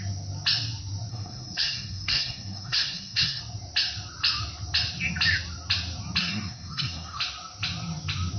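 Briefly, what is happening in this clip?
Birds calling.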